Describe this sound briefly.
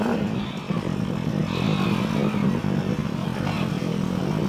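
Small motorcycle engine running steadily at low speed on a rough dirt path, heard from on the bike itself.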